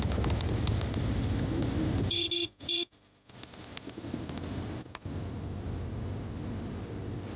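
A vehicle rumbling along a rough gravel road, with wind on the microphone, then two short horn toots about two seconds in. After a moment of near silence the rumble carries on more quietly.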